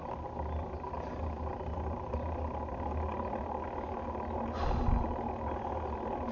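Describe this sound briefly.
Bicycle riding on pavement: wind rumbling on the handlebar-mounted GoPro and tyre noise on asphalt, building slightly as the bike gets under way.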